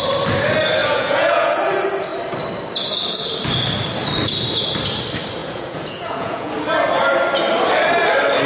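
Basketball dribbling on a hardwood gym floor during live play, with short high-pitched sneaker squeaks and indistinct voices of players and spectators calling out in the large gym.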